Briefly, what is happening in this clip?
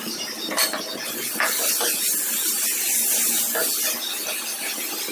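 Chopped onions sizzling in a frying pan while a metal spoon scrapes and stirs them against the pan.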